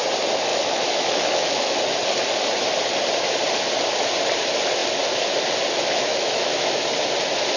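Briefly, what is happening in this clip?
Waterfall running, a steady, unbroken rush of water.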